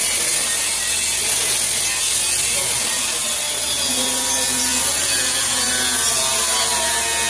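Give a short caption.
Workshop grinding machines running, with steel being ground on a belt grinder and a grinding wheel.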